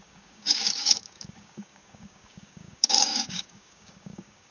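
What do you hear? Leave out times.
A diecast model stock car being turned and slid by hand on a wooden tabletop: three short rubbing scrapes, with faint small knocks between them.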